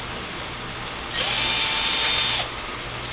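Cordless drill fitted with a 13 mm socket running at a steady speed for just over a second, starting about a second in, over faint room tone.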